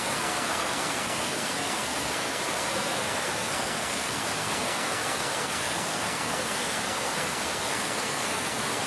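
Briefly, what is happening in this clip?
Water pouring over a low concrete weir into churning white water below, a steady, unbroken rush.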